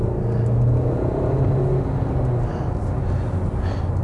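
Chery Tiggo 8 Pro's 1.6-litre turbocharged petrol engine pulling under throttle in sport mode, heard from inside the cabin as a low drone that swells about a second in and eases off toward the end.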